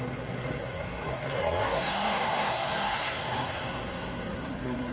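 Gasoline chainsaw running at idle, then revved up about one and a half seconds in. It holds high and cuts into wood with a hiss of chain noise for over a second, then drops back toward idle. The sound cuts off suddenly at the end.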